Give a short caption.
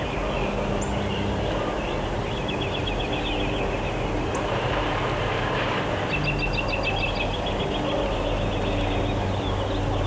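Backyard ambience: other birds trilling and singing in the distance over a low steady rumble of traffic.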